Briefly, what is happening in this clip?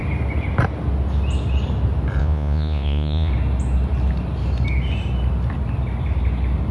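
Wild birds chirping in short, scattered calls over a steady low background rumble.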